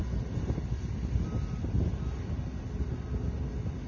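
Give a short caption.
Komatsu PC200 hydraulic excavator's diesel engine running as the machine digs and swings, a steady low rumble.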